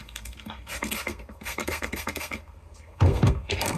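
Damp cloth rubbed and pressed through hair, a run of short scratchy rustles, then two loud bumps a little after three seconds in.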